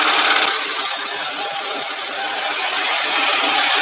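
2012 Audi A6's supercharged 3.0 TFSI V6 idling steadily, heard from above the open engine bay.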